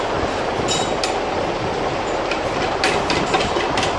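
A black pedicure-chair basin tray being handled and fitted onto the chair frame gives a few light knocks and clicks, several of them close together near the end, over a steady background rumble.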